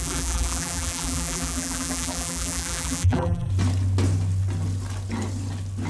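Oil sizzling steadily in a frying pan of green chili mixture. About three seconds in, the sizzle gives way to a spatula scraping and stirring a ground green spice paste as it is sautéed in a nonstick pan: short repeated strokes over a steady low hum.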